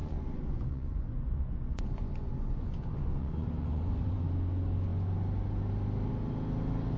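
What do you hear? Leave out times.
Citroen C3 Picasso's 1.6 HDi four-cylinder turbodiesel heard on board while driving.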